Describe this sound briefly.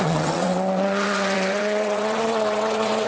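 Rally car engine running hard on a snow track over a rushing hiss of tyres and spray.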